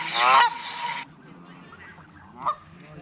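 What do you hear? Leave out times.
Recorded Canada goose honking played through a phone's speaker, in two loud bursts.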